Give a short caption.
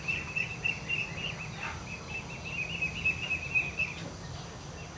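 Outdoor wildlife chirping.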